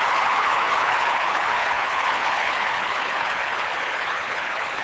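Applause, a dense steady clapping that slowly fades.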